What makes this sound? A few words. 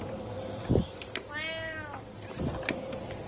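cat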